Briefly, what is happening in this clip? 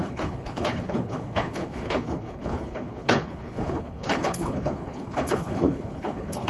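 Front-loading washing machine in its rinse cycle: the drum turning with a continuous low rumble, water sloshing and wet clothes tumbling, with frequent irregular splashes and knocks.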